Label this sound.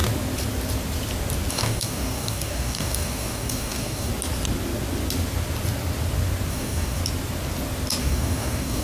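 hand drill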